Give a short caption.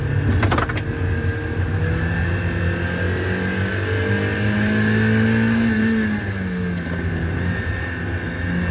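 Mazda MX-5 Miata (NB) inline-four engine, heard from inside the cabin while driven hard on a race track, its revs rising and falling through gear changes and corners.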